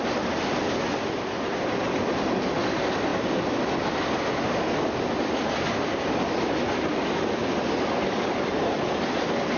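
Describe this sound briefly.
Freight train cars rolling steadily past at close range, steel wheels running on the rails, with a constant level throughout.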